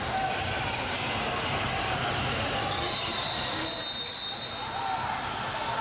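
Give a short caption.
Live basketball game in an echoing gym: the ball bouncing on the hardwood court, with indistinct voices of players and spectators and several brief high squeaks.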